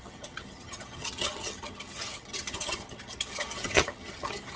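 Crumpled aluminium foil crinkling and crackling in irregular bursts as a foil packet is pulled open by hand, with one sharper crackle about four seconds in.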